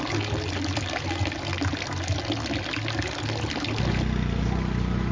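A stream of water pouring from a plastic pipe into a plastic basin full of water, splashing steadily. About four seconds in the splashing fades and a low steady hum takes over.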